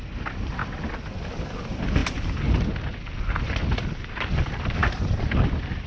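Mountain bike descending fast on a dirt trail: wind rumbling on the camera microphone along with tyre noise, and frequent short rattles and clacks from the bike as it goes over bumps.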